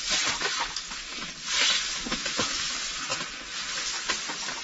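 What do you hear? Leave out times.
Knife cutting salo (cured pork fat) on a small camp table: small irregular clicks and scrapes over a steady hiss.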